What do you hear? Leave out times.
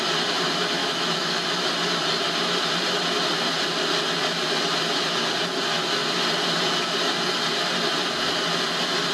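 Ocean surf as a steady, even rushing roar, with no single breaking wave standing out.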